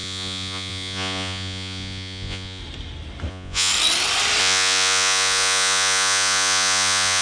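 A small electric angle grinder switched on about three and a half seconds in: the motor spins up with a rising whine and then runs steadily at no load. Before it starts, a faint falling whine of a motor coasting down and a few handling knocks.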